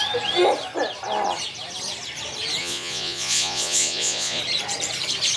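Many caged canaries chirping and twittering at once, a dense chatter of short high calls that overlap throughout, busiest about halfway through.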